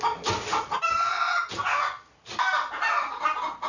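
Chickens clucking in a chicken house, with one bird giving a longer held call about a second in.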